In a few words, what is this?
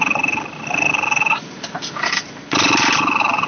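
human voice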